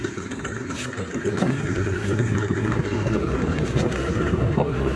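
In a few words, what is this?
boat engine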